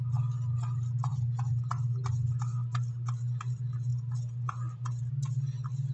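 Paintbrush stroking back and forth on a wall, a short brushing stroke about three times a second, over a steady low hum.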